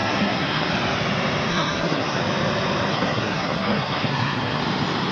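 Steady outdoor background noise recorded through a smartphone microphone: an even rumble and hiss with a faint hum, with no distinct events.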